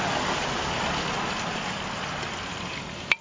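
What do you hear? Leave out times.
Steady roadway traffic noise from passing cars and motorbikes.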